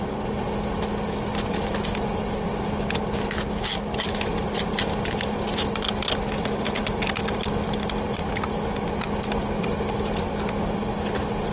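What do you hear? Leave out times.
Foam sheet and cardboard being handled, cut and fitted into a metal electrical box.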